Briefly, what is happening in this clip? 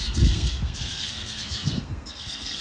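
A flock of sparrows chirping in a dense, rapid, unbroken chatter, with two brief lulls. Beneath it a low rumble.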